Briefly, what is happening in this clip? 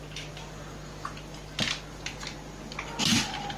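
Small plastic toys clattering and knocking on a wooden shelf top as a child handles them.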